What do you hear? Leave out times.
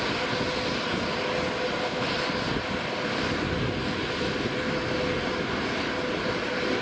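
Airbus A330neo's Rolls-Royce Trent 7000 turbofan engines running at low thrust as the airliner taxis on the runway: a steady jet whine over a broad rumble.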